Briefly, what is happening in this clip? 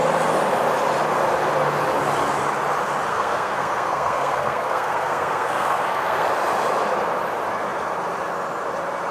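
Road traffic heard from the roadside: a continuous rush of tyre and engine noise from passing cars.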